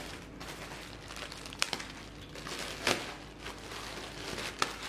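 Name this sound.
packaging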